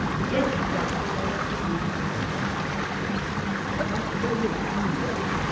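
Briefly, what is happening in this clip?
Floodwater sloshing and swishing steadily around the wheels of a cycle rickshaw as it moves through a flooded street.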